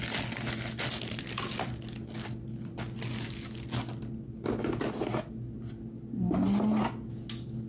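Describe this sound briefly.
Plastic packaging crinkling and rustling in irregular bursts as plastic-wrapped grooming vacuum attachments and a plastic bag are handled and unwrapped. A low steady hum runs underneath.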